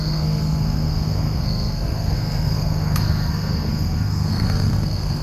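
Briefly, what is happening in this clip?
Insects chirping in a steady, pulsing chorus, over a steady low hum, with a few faint clicks from handling.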